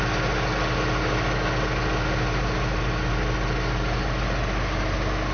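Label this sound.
engine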